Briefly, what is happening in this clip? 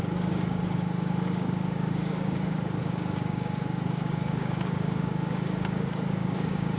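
Small motorcycle engine running steadily at cruising speed, a low hum with a faint whine above it, heard from the rider's position.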